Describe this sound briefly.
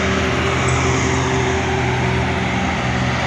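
Diesel engines of heavily loaded trucks running as they pass along a highway, with tyre and traffic noise.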